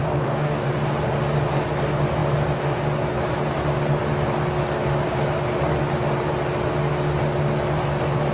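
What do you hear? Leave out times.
Packard 99319 single-speed 1/5 hp electric motor spinning a 20-inch four-blade, 27° pitch LAU propeller at a constant speed: an even, unchanging hum with a steady rush of air.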